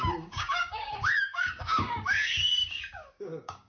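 Laughter from a small child and family members, with a long high-pitched squeal of delight about two seconds in.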